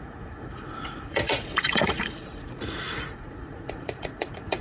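Small handling noises: two sharp taps about one and a half seconds in, a cluster of clicks, a short watery swish, then a run of light ticks near the end.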